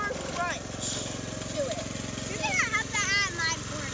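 A small engine running steadily with an even low pulse, with a child's voice heard briefly in the second half.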